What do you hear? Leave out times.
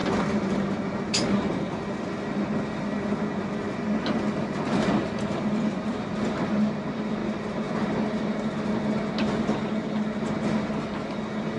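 Manx Electric Railway electric tramcar running along the track, heard from its open wooden front platform: a steady low hum under the running noise of the wheels.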